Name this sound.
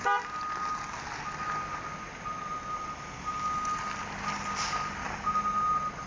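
reversing alarm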